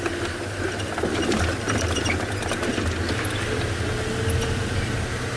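Open safari vehicle driving slowly over a rough dirt track: its engine hums steadily while the body gives off scattered small knocks and rattles.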